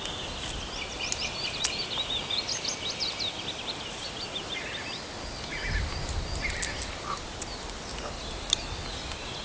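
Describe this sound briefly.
Songbirds singing in a forest, with short trilling and chirping phrases one after another.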